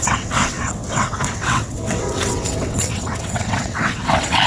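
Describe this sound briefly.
Bulldog playing with a football in snow: her heavy breathing and the crunch of snow as she noses and rolls the ball.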